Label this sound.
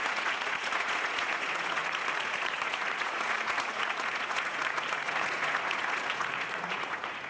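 applause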